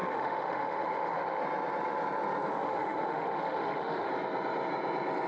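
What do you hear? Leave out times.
Sound decoder in a Gauge 1 model diesel locomotive playing diesel engine sound through its small onboard speaker.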